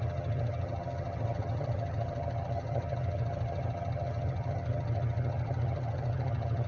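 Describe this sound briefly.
Washing machine drum spinning at a steady 800 rpm during the spin cycle: an even motor hum with a constant whine, holding the same speed throughout.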